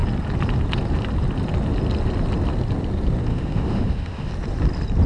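Wind buffeting the microphone over mountain-bike tyres rolling on a gravel track, with scattered small crunches from the stones. A louder gust of rumble comes near the end.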